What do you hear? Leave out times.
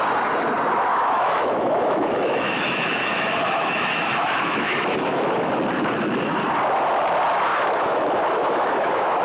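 Carrier jet aircraft engines running loud during catapult launches.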